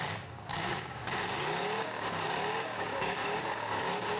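Chevrolet 1500 pickup engine revved hard during a burnout: two short loud blips in the first second and a half, then held at high revs, its pitch wavering up and down, over the hiss of spinning rear tires.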